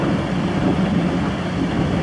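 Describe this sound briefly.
Thunder.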